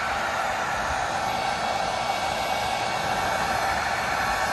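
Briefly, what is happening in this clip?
Electric heat gun running steadily, held close to a sun-faded plastic fairing: an even rush of blown air with a faint whine.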